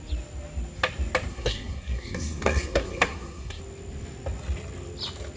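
Birds chirping: a quick run of short, sharp chirps in the middle, with a few higher falling calls later, over a low rumble.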